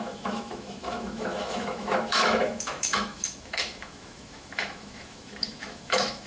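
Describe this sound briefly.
Irregular metallic clicks, clinks and knocks as a bandsaw's roller blade-guide assembly is handled and fitted into the saw's guide arm.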